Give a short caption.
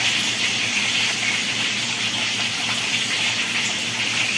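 Chicken and pineapple slices simmering in a sweet sauce in a frying pan.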